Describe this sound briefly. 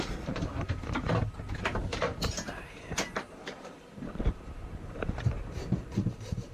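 Hand tools and a plastic hose being handled: a hacksaw and other tools knocking, clattering and scraping against each other in a tool box, in irregular bursts with some dull thumps.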